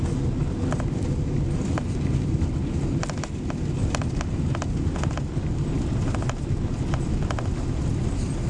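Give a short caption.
Cabin noise of a Boeing 777-200ER landing: a loud, steady low rumble of engines and airflow.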